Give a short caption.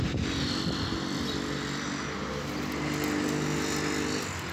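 Kirkukli pigeons' wings flapping in three short rapid bursts, over a steady hum of road traffic.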